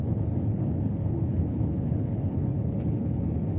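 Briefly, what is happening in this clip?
Cabin noise inside an Airbus A320-family jet airliner climbing after takeoff: the engines and rushing air make a loud, steady rumble with a steady hum running through it.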